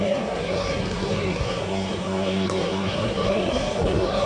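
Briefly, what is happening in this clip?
A steady mechanical drone holding several even pitches, over a low rumble.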